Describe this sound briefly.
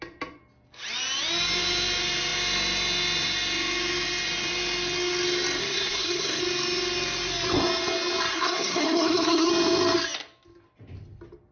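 Milwaukee cordless drill boring holes through the side of a metal cooking pot: four long runs with short pauses between them, the motor's whine rising as each run starts.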